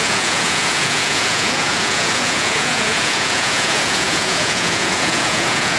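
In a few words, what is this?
rain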